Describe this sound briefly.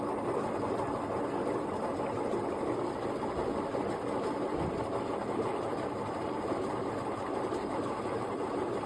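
Factory machinery running with a steady, continuous mechanical rattle.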